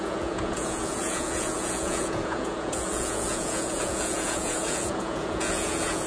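Paasche Talon gravity-feed airbrush spraying paint: a steady hiss of air and paint mist.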